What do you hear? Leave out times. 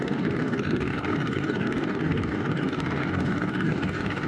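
Kubota ZT140 single-cylinder diesel engine of a two-wheel walking tractor running steadily under load, pulling a loaded rice trailer through deep mud.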